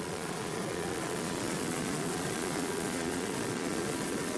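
Shop heating and drying blowers running steadily: a loud, even rush of air with a faint hum.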